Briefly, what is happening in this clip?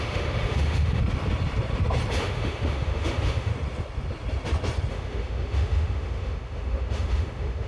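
Container wagons of a long freight train rolling past at close range, a steady rumble with wheels clacking over rail joints.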